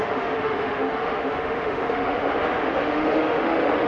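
A field of NASCAR Xfinity stock cars' V8 engines running at full throttle together, heard as one steady, even drone.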